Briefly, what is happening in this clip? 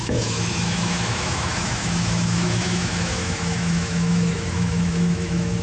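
Dosa batter sizzling on a hot cast-iron dosa tawa as it is ladled on and spread: a hiss that starts suddenly and slowly dies down.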